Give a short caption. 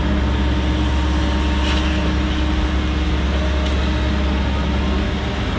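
Volvo 140 excavator's diesel engine running steadily under load, with a hydraulic whine that shifts in pitch as the boom and bucket dig mud. A few sharp knocks of the bucket or machine come through.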